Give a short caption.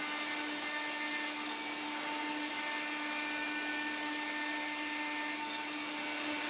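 CNC router spindle carving a marble slab with a stone-engraving bit: a steady whine of several held tones over the hiss of cutting stone.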